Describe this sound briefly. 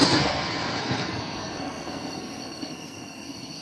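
Aerial fireworks exploding.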